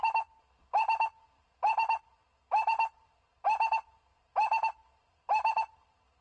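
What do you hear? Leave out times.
Barbet calls.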